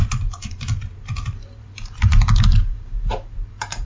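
Computer keyboard typing: a short run of keystrokes at the start, a faster and louder run a little past halfway, then a few single clicks near the end.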